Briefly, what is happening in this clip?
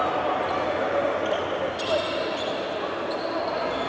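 Basketball dribbled on a hardwood gym floor during live play, with short high squeaks and voices echoing in the large hall.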